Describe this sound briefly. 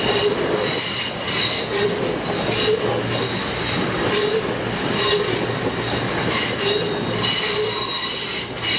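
LNER Azuma train's wheels squealing as it runs slowly over curved track, several high flickering squeal tones over a steady rumble.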